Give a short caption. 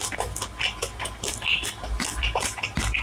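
Close-miked eating.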